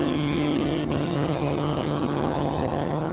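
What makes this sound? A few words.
motorcycle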